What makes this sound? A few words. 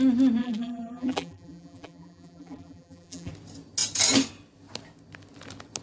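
utensil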